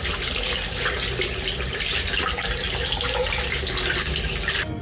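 Water running from a tap and splashing over hands being rinsed in a sink, a steady hiss that cuts off suddenly near the end.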